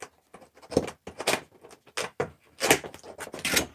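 Cardboard packaging being handled: an inner box slid up out of its cardboard sleeve, making a run of irregular scrapes, rubs and light knocks of cardboard.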